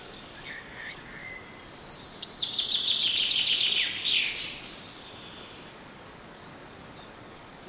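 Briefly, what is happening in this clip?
Outdoor ambience with birds chirping in several bursts of rapid, high trills over a steady background hiss.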